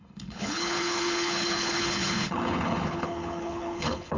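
Cordless drill boring through an old, nearly inch-thick plaster wall, its motor whining steadily, loudest for about two seconds and then at a lower level. A few sharp knocks come near the end.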